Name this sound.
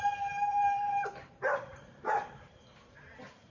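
dog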